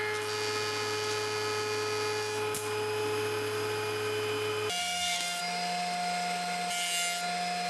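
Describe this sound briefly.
Woodshop jointer (surface planer) running with a steady hum while its cutter head planes an olive-wood board, rougher cutting noise coming and going as the board passes over the knives.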